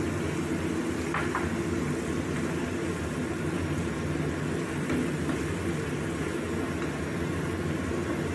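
Stir-fry sauce simmering in a wok and stirred with a wooden spatula, over a steady low hum, with a couple of light knocks, about a second in and near the end.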